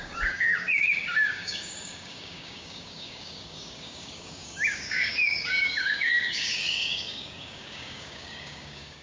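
Songbird singing two short phrases of quick, high chirping notes, one at the start and one about five seconds in, over faint outdoor background noise that fades out near the end.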